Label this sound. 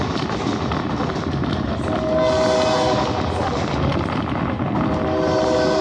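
train horn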